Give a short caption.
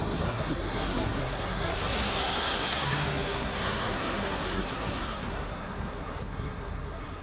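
Road traffic going by: a motorhome passes first.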